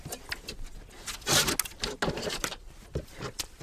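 Hands picking up and clearing parts of a diesel heater kit off a plywood board: a run of light knocks and clatter, with a few short rustles.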